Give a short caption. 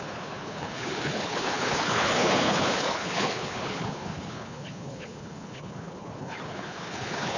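Small waves breaking and washing up the beach from the Gulf of Mexico.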